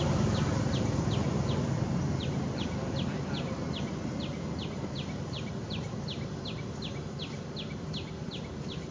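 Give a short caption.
Outdoor forest ambience.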